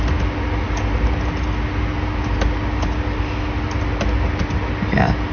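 Computer keyboard keys being typed in an irregular run of clicks.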